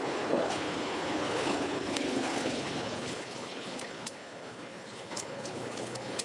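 A passing road vehicle's rushing noise swells and fades over the first three seconds or so. Then come several small sharp clicks of a metal quarter-inch jack plug and a plastic jack socket being handled.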